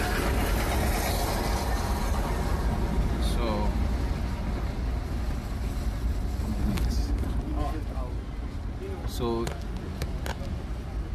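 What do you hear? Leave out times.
A car driving slowly, heard from inside the cabin: a steady low rumble of engine and road noise. Brief voices come through now and then.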